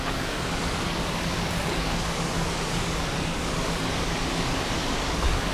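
Steady rushing noise with a faint low hum under it, and a single low thump about five and a half seconds in.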